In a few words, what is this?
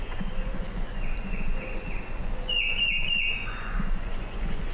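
songbird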